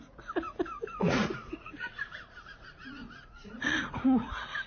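A person laughing in high, wavering peals, broken by a short noisy burst about a second in and another near the end.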